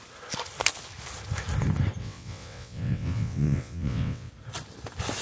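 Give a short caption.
Footsteps crunching through dry fallen leaves and twigs on a forest floor, uneven and irregular, with a few sharp cracks.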